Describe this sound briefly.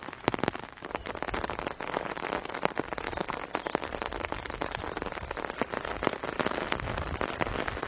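Steady rain falling on grass, puddles and wet ground close to the microphone, a dense haze of small drop ticks.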